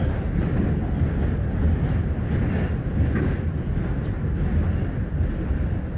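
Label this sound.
subway train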